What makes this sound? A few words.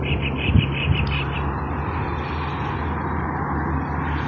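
crow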